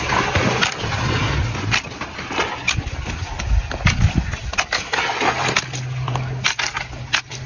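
Sandals slapping and scuffing on sandy dirt as someone walks, with irregular clicks over a low hum.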